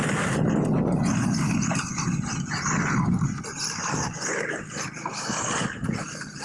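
Off-road RC rally car driving hard over a dirt stage: a loud, rough rumble of tyres, gravel and chassis that swells and fades.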